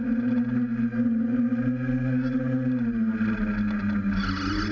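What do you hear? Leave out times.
Motors and propellers of a DJI F550 hexacopter running steadily in flight, heard from on board as a continuous whine with a slight waver.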